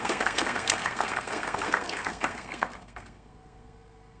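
Audience applauding at the end of a talk, the clapping dying away about three seconds in to a quiet room.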